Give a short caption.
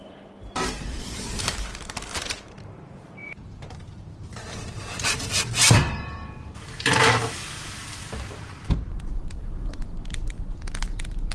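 Freshly baked sourdough bread crackling as its crust cools: a dense run of fine clicks and pops.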